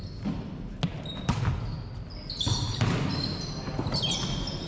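A basketball bouncing on a gym floor at irregular intervals, with sneakers squeaking in short high bursts about two seconds in and again near the end.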